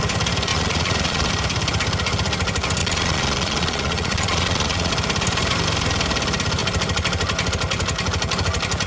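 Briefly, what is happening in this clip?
Two-stroke single-cylinder engine of a Bajaj Classic scooter running steadily at idle while its carburettor idle screw is turned with a screwdriver to set a normal idle speed, slow but not so slow that it stalls.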